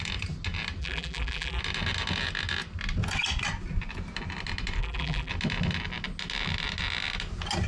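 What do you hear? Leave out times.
Manual caulking gun squeezed repeatedly to push silicone sealant out around a cable entry, its trigger and plunger rod clicking and clacking at irregular intervals, with a few louder knocks.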